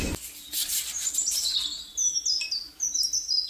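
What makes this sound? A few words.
bird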